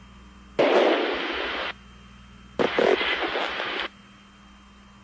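Two bursts of static hiss, each a little over a second long, cutting in and out abruptly like a communication channel opening and closing, over a faint steady low hum.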